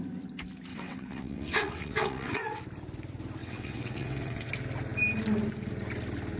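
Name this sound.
dump truck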